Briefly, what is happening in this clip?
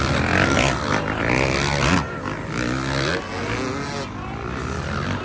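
Motocross dirt bike engines revving hard, their pitch repeatedly rising and falling.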